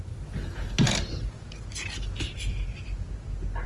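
A CD case and its plastic wrap being handled by hand: one sharp knock of the case about a second in, then faint plastic rustles and small ticks.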